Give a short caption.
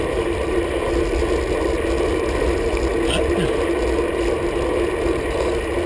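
Steady wind rush and road vibration picked up by a camera mounted on a moving road bike's handlebars, with a couple of faint clicks.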